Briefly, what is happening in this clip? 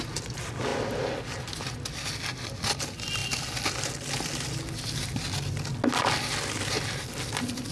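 Hands crushing and crumbling water-soaked sand-cement lumps: a continuous wet, gritty crunching and crackling.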